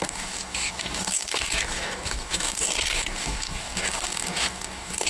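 Irregular rustling, crinkling and sharp clicks from handling a tarp over a forest floor of dry leaves while a shelter is being set up.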